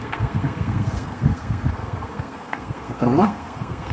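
A man's voice speaking briefly about three seconds in, with low muttering before it, over a steady faint hum in the background.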